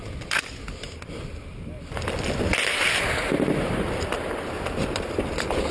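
A single sharp crack a little under half a second in. From about one and a half seconds in, a steady noise sets in, with a run of irregular cracks and knocks over it.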